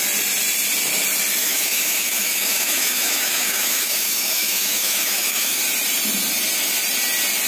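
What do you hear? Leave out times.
Industrial mixer's head-lift drive running as the mixing head is lowered into the bowl.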